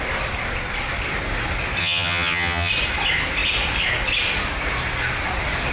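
A bird chirping: a quick run of about six short, falling chirps, starting about one and a half seconds in and ending around halfway, over a faint steady hiss.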